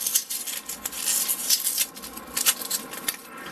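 Small glued pieces of XPS polystyrene foam being flexed and broken apart by hand, giving a run of faint crackles and ticks as the foam tears and crumbles. It is a strength test of a foam-to-foam glue joint.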